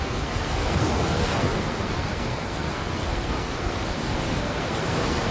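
Sea waves washing onto a beach: a steady rushing noise with no distinct breaks between waves.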